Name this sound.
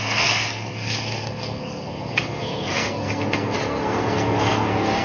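metal parts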